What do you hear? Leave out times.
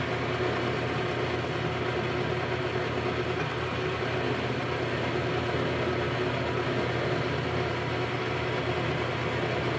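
Metal lathe running with a steady hum, its chuck spinning a metal workpiece while a drill bit is fed into it from the tailstock.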